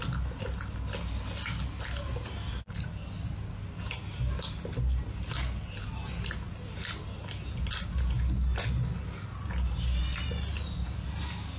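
Close-miked chewing of a soft pink cream-filled baiyu roll, with irregular wet mouth clicks and smacks.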